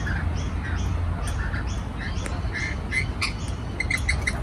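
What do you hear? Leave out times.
Lorikeets feeding.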